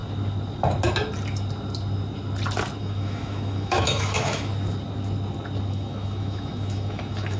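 A metal ladle scooping milk from a stainless steel pan and pouring it into a glass bowl of batter: a few soft liquid splashes and light clinks, the loudest about halfway through, over a low steady hum.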